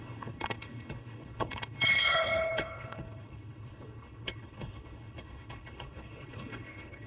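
Clicks and knocks of a hand working at a car's under-dash fuse box, the loudest a sharp knock right at the start, then a brief metallic ringing about two seconds in that fades within a second, over a low steady hum.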